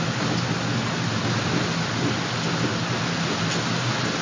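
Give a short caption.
Heavy rain falling steadily, an even hiss of rain with a few sharper drop ticks here and there.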